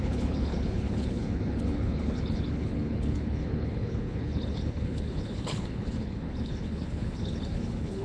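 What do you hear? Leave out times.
Steady low rumble of wind buffeting the microphone outdoors.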